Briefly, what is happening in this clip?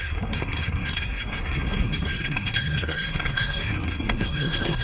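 Movement along a dirt forest trail: a low, steady rumble of jostling and wind on the microphone. A steady high ringing and a few light knocks sound over it.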